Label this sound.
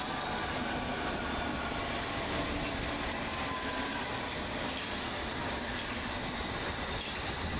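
subway train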